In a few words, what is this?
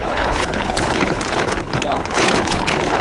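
sail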